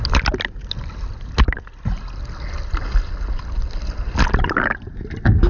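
Seawater sloshing and splashing around a camera held at the waterline against a boat hull, with several sudden sharp splashes and knocks.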